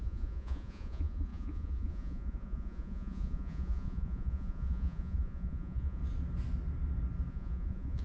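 Steady low rumble and hum of a ferry's engines, heard inside the ship, with a few faint clicks.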